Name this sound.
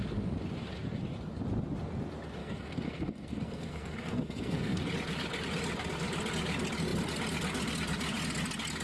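aircraft engine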